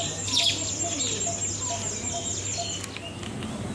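Birds calling outdoors: a high, quickly repeated call, about four a second, runs until about three seconds in, with one louder call about half a second in.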